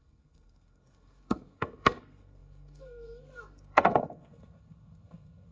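Hard wooden knocks from the tamping pole and boards being handled: three quick knocks about one and a half seconds in, then a louder clatter of knocks about four seconds in.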